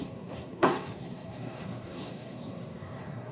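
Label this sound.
movement noises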